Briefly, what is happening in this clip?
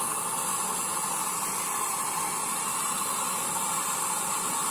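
Gas brazing torch flame hissing steadily while brazing a charging valve onto a refrigerator compressor's copper process tube.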